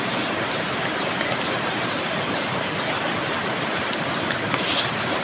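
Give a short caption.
Steady outdoor background hiss with a continuous high-pitched insect trill, and a few faint clicks.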